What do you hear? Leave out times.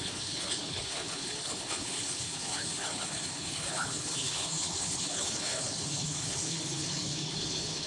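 Steady hiss of the tea stall's burners and steaming pans of milk tea.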